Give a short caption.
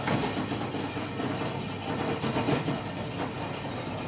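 Busy meat-market din: a steady, dense wash of crowd and stall noise, with a few short sharp knocks.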